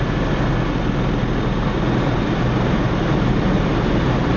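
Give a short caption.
Helicopter cabin noise in level flight: a steady engine-and-rotor drone.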